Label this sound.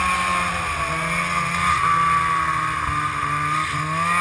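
snowmobile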